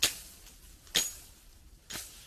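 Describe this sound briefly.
Dry dead branches being snapped by hand, about a dozen sharp cracks at irregular intervals.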